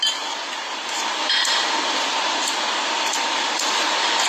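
Metal spoon clinking and scraping against a plate while eating, a few scattered clinks with the loudest near the end, over a steady background hiss and faint hum.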